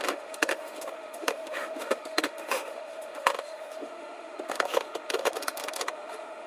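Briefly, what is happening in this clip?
Plastic food storage containers and their plastic wrapping being handled: many short clicks, taps and crinkles as the containers are unwrapped and set down on a countertop.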